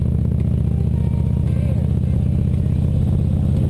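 Touring motorcycle's engine running steadily while the bike rides along, a loud, deep, even throb with no change in speed.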